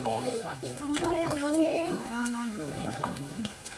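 Several people chatting over each other at a meal, with scattered clinks of spoons against metal bowls.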